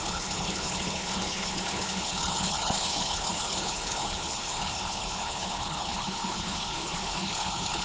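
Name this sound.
tractor engine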